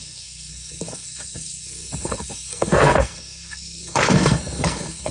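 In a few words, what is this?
knocking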